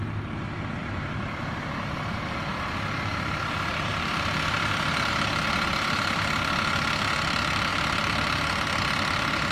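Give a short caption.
Truck engines running.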